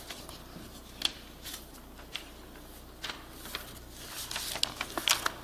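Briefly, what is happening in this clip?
Paper rustling and small clicks as pages are handled at a pulpit close to a microphone.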